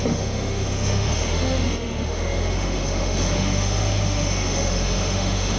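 Lonking forklift's engine running steadily, close by, as the forklift pushes a heavy load forward.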